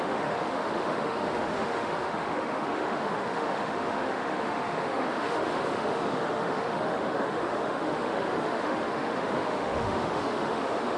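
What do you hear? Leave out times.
Shallow river rushing over rocky rapids: a steady wash of running water.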